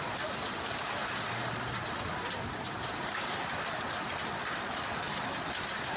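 Heavy thunderstorm rain pouring down in a steady hiss, with a dense scatter of sharp ticks from drops striking close by.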